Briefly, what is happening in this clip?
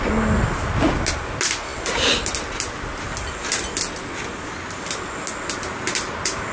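Kitchen knife cutting a pizza in an aluminium foil tray, with scattered light clicks, knocks and scrapes of the blade, the tray and plates.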